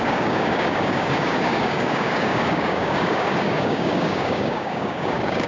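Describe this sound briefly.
Steady roar of a Lockheed Martin C-130J Hercules's four turboprop engines as it taxis, mixed with wind buffeting the microphone.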